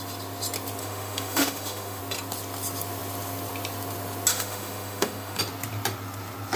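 A perforated steel skimmer clinks and scrapes against a stainless steel kadai now and then while fried cowpea finger fries are lifted out of the oil. Under it runs the steady hum of an induction cooktop.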